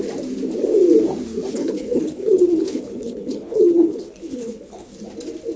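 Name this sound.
pigeon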